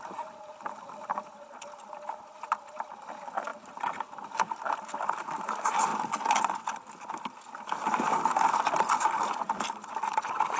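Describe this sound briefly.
Ridas 26 sailboat under way, heard from its deck: a steady rush of water and wind with a wavering whine and scattered clicks and knocks from the gear.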